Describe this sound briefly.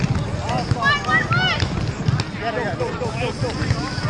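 Volleyball being struck during a beach volleyball rally.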